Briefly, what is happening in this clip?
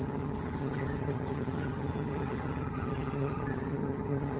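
Heavy construction machinery running steadily: a continuous engine drone with a steady hum.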